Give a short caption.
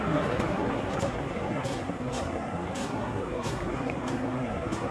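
GE B23-7 diesel-electric locomotive's 12-cylinder FDL engine idling steadily after start-up: an even low running note with a steady hum and regular sharp ticks.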